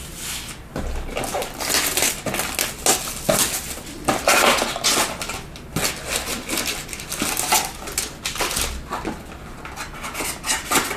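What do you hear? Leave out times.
Sealed boxes of 2020 Panini Select football cards being unwrapped and opened by hand: plastic wrap crinkling and tearing, with cardboard and foil packs rustling and tapping in irregular bursts.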